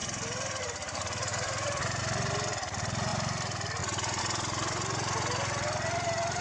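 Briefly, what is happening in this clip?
A small motorcycle engine runs as the bike rides over grass, its pitch rising and falling.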